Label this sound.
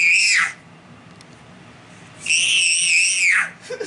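baby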